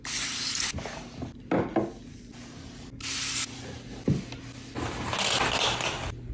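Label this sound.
spray bottle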